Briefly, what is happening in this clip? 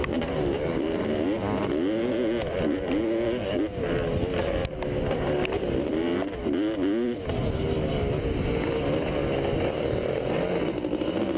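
1985 Honda CR500's two-stroke single-cylinder engine at racing speed, heard from on the bike, rising and falling in pitch over and over as the throttle opens and closes through the gears.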